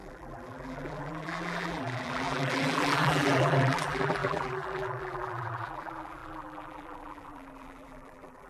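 2021 Volkswagen Golf GTI Mk8's turbocharged 2.0-litre four-cylinder accelerating past on its stock exhaust. The engine pitch climbs, drops suddenly at an upshift about one and a half seconds in, and climbs again. It is loudest as the car goes by around three and a half seconds in, then the note falls away as it drives off.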